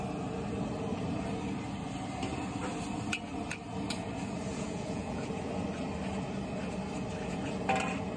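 Mee goreng frying in a large wok over high heat: a steady roar of the burner and sizzling noodles. A few clinks of the metal spatula against the wok about three to four seconds in, and a louder clank near the end.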